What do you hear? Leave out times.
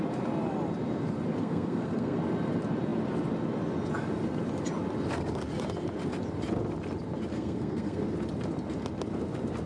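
Cabin noise of an Airbus A320neo rolling out on the runway after touchdown: a steady loud rumble of wheels, airflow and engines, with small rattles and clicks from the cabin, easing slightly as the aircraft slows.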